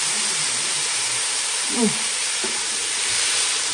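Food frying in a hot pan: a steady sizzling hiss, with a brief low hum of a voice about two seconds in.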